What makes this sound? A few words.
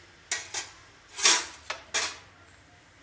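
pots and pans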